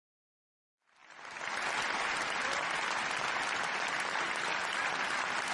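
Audience applauding, a dense steady clatter of many hands that fades in from silence about half a second in.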